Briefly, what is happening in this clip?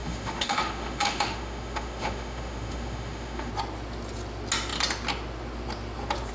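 Ratchet wrench clicking in short strokes as a nut on a TH350 transmission case is worked loose.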